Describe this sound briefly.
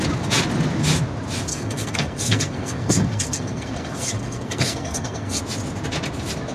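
Crimped steel wires clicking and clattering irregularly against a steel weaving jig as they are pulled and laid by hand, many small sharp ticks in quick succession.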